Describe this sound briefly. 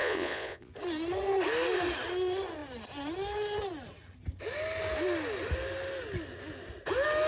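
Electric motors of a Huina radio-controlled excavator whining, the pitch rising and falling over and over as the controls are worked. The sound cuts out suddenly several times.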